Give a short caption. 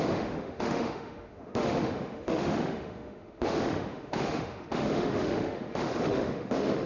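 Magnum WCKD SIX 20-shot firework cakes with 25 mm tubes firing.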